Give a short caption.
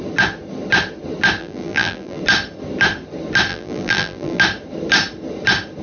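Hand hammer striking a hot 3/16-inch round steel bar on an anvil face, flattening the bar's end.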